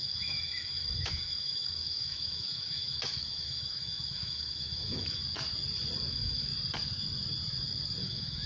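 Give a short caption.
Steady high-pitched insect chorus.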